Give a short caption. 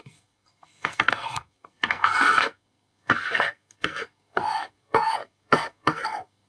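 Small clicks and taps of tweezers and a circuit board on a hard desktop while tiny SMD LEDs are handled and placed.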